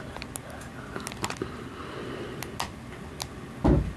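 Scattered small clicks and crinkles of a Pokémon booster pack's foil wrapper being worked open by hand, with a soft thump near the end.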